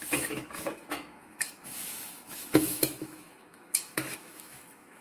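Fabric rustling and a handful of sharp clicks and knocks, the loudest about three seconds in and two more a second later, as a white cotton garment is handled at a sewing machine that is not running.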